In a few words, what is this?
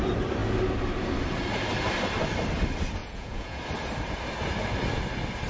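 freight train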